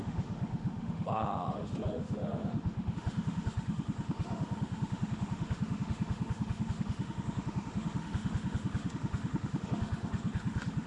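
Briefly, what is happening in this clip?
A boat's engine running steadily with a rapid, even beat.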